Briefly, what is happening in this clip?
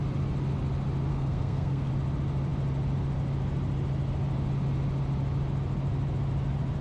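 Robinson R44 helicopter in cruise flight, heard from inside the cabin: its piston engine and rotors make a steady, loud drone with an even low hum.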